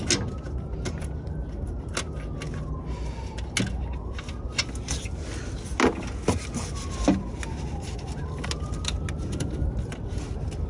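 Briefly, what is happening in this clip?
Hand tools and engine parts clicking and clinking during repair work, with a few sharper metallic knocks scattered through.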